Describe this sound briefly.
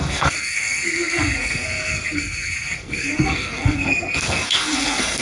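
A cleaver chopping through a slab of dough onto a plastic cutting board.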